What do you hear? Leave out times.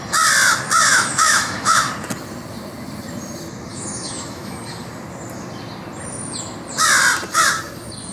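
American crow cawing in three runs.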